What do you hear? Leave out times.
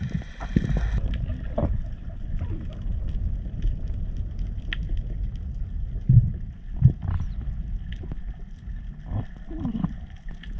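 Underwater sound on a reef dive.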